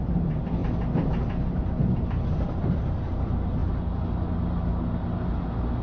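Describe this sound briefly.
Steady running noise of a JR Kyushu 883 series electric train, heard inside the passenger cabin.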